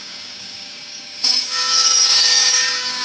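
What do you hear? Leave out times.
CNC router's horizontal side spindle cutting into the edge of a board to make side holes: a high spindle whine with cutting hiss.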